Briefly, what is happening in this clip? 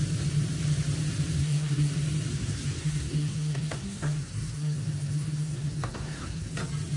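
Burger patties sizzling on a flat-top griddle and fries frying in a deep fryer, with occasional short metal clinks and scrapes from a spatula. A steady low hum runs underneath.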